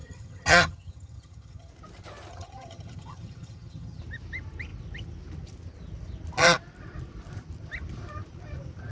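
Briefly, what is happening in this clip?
Domestic geese with goslings.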